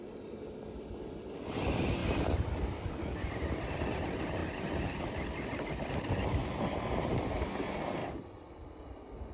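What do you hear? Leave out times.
Traxxas TRX6 six-wheel RC crawler's electric motor and geared drivetrain whining as it climbs a dirt bank on paddle tires.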